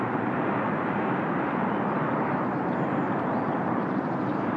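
Steady rushing noise with no pitch, even in level throughout.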